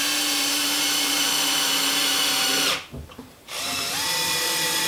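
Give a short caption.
Power drill-driver driving screws into wood: two runs of steady motor whine, each spinning up over the first moment.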